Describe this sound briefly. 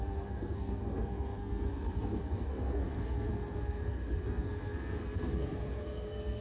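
Interior running noise of a JR East E233-8000 series electric commuter train under way: a steady, loud rumble of wheels on rail, with a thin whine from the traction motors that drifts in pitch as the speed changes.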